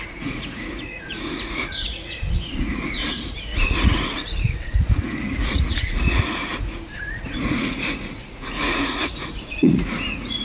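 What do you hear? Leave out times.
Garden birds chirping and singing, many short quick calls.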